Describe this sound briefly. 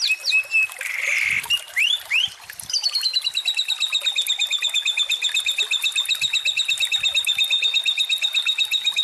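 Songbird singing rapid trills of fast-repeated high notes.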